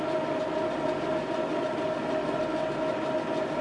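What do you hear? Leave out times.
Epson XP-3200 inkjet printer running its first-time ink-charging initialization.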